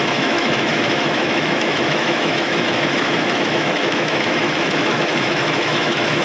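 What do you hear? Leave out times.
Metal lathe running steadily, its spindle and chuck turning at speed with a continuous even machine hum.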